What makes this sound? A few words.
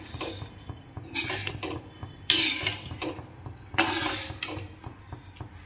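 ladle and pan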